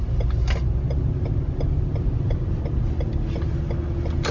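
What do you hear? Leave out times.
Inside a moving Toyota car.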